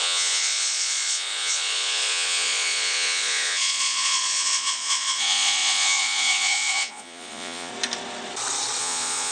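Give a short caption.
Power saws cutting bamboo, in short clips that change abruptly: a miter saw's whining blade cutting through a bamboo pole.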